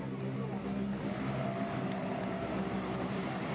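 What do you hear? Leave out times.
Four-engine turboprop C-130 Hercules passing close by: its propellers and engines give a steady drone of several layered tones over a rushing noise.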